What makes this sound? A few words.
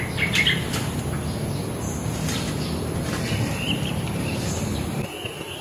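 bird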